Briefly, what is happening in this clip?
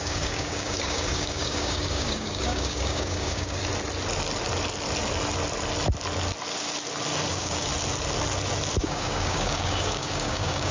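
Pork shoulder and vegetables sizzling steadily in oil and marinade in a nonstick pan on an induction cooktop, with a steady hum underneath.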